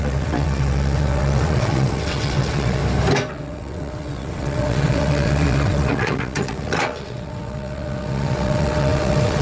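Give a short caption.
Hitachi 110 hydraulic excavator's diesel engine running under load while digging, its sound dropping and building back up several times as the hydraulics work the arm and bucket. A few sharp knocks come from the bucket in the soil.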